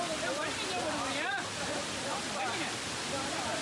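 Waterfall water sheeting down a steep rock face, a steady rushing hiss, with people's voices talking over it.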